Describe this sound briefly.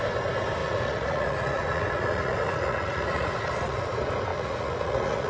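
Handheld Bernzomatic propane torch burning steadily as its flame heats an aluminium engine crankcase around the crankshaft, warming the case so the halves will separate more easily.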